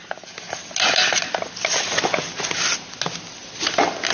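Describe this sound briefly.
Handling noise as the painting paper and camera are moved.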